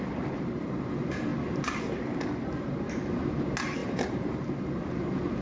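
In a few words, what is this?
spatula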